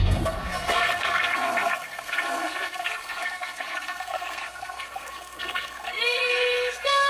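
Toilet flushing: a rush of water that fades over the first two seconds into a lower swirl and trickle. Two short high held tones come near the end.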